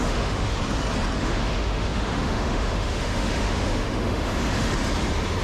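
Freight train cars loaded with open-top containers rolling past close by. Their steel wheels on the rails make a loud, steady rolling noise.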